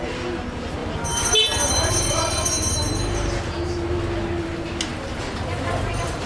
Soundscapes > Urban
Tondo, Manila Philippines
Tondo is home to bustling market shops known for their affordable prices and lively street trade, a soundscape shaped by movement, chatter, and everyday enterprise. Specific sounds you can hear: mass markets, people chatter, bargaining voices, vehicle sounds, and more.
Divisoria, Field-Recording, Mass-market, Vehicles, Market, Tondo, People, Street, Urban, Jeepneys, Manila